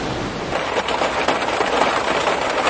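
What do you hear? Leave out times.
Floodwater torrent rushing.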